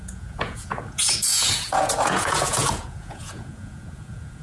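Sheets of paper being handled: light rustling and a few soft taps, with a louder stretch of rustling and sliding about one to two and a half seconds in.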